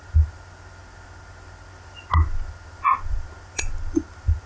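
Computer mouse clicking a few times, in scattered single clicks.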